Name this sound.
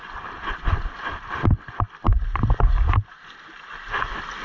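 water lapping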